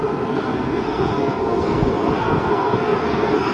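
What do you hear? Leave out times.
Jet engines of a Boeing 737-400 freighter running with a steady, even noise as the aircraft rolls along the runway.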